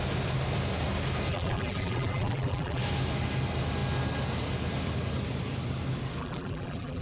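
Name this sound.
freight train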